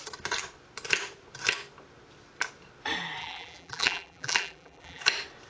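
Kitchen knife chopping celery on a wooden cutting board: sharp knocks of the blade striking the board in a slow, irregular series, about eight strikes in all.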